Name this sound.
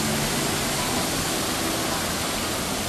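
waterfall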